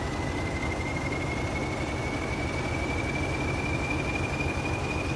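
Class 40 diesel locomotive's English Electric 16SVT sixteen-cylinder engine running, a steady low rumble under a high turbocharger whistle that slowly rises in pitch.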